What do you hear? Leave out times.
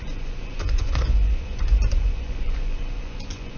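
Computer keyboard.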